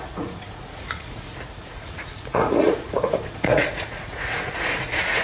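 Hand handling oiled pizza dough in a plastic bowl, with quiet rubbing and two sharp knocks about a second apart.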